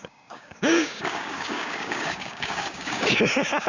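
Voices shouting, then about two seconds of steady hiss from a small snowboard scraping down a snowy slope, followed by more voices near the end.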